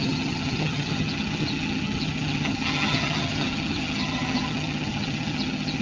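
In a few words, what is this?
excavator engine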